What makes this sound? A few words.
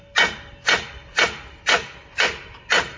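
hammer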